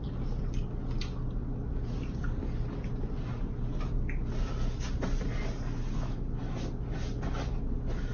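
A person chewing seafood with the microphone close: faint wet mouth clicks and smacks scattered over a steady low hum.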